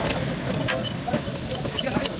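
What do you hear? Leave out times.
Metal differential parts being hand-washed in a steel basin of oily fluid: liquid sloshing and sharp clinks of metal against metal.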